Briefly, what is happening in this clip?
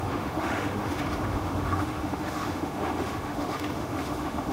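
Water running steadily from a hose wand into a plastic bucket, a continuous filling sound with a low hum under it.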